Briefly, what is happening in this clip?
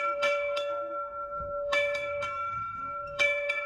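Railroad locomotive bell on a post, rung by its pull rope: about ten clanging strokes in uneven groups of two or three, its pitched ring hanging on between strokes.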